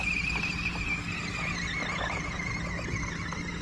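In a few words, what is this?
RC car motor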